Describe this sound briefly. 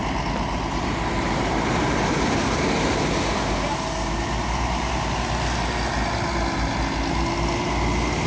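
Tractor's diesel engine working hard as it pushes a beached fishing boat into the surf.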